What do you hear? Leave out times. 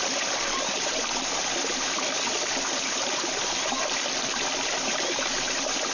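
Shallow stream running over rocks: a steady rush and babble of water.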